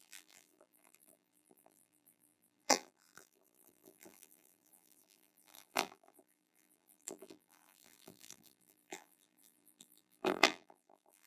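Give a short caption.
Scattered clicks, taps and knocks of the rusty metal parts and wooden grip of an 1840 Stocking & Co. pepperbox pistol being handled and set down on a wooden workbench during disassembly.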